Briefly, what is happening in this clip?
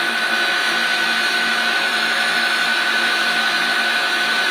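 Rockwell tool-and-cutter grinder's wheel spinning with a steady motor hum between passes.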